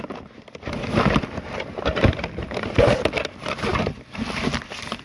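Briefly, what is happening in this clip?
Rummaging through a cardboard box: cardboard and plastic rustling and crackling, with irregular knocks and clunks as items are shifted and lifted.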